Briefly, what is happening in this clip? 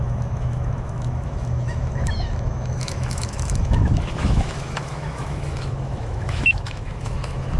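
Wind rumbling on the microphone over open-air ambience while a baitcasting reel is cranked in.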